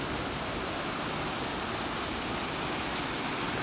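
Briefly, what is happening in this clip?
Water rushing and splashing through a canal lock gate.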